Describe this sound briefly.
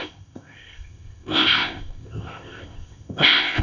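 Heavy, rhythmic breathing of a man exerting himself through Russian twists.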